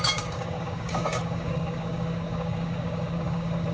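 Microwave oven running with a steady hum, with a few clinks of a wire whisk against a glass bowl early on. Near the end there is a click and the hum winds down, falling in pitch, as the microwave stops.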